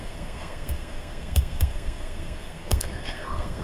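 Computer mouse clicking about six times, single sharp clicks at irregular intervals, as keys are pressed one by one on an on-screen calculator.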